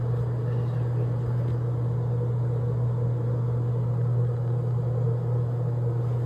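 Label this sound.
machine hum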